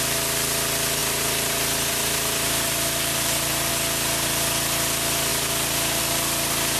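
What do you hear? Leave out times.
An engine-driven water pump running steadily.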